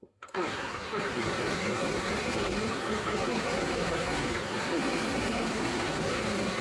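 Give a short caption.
Knocks and clicks of a plastic blender pitcher and lid being handled and set on a Ninja countertop blender base.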